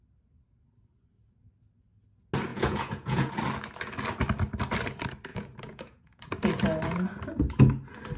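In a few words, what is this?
plastic packet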